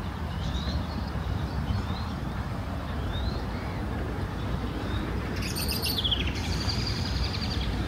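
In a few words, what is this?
bird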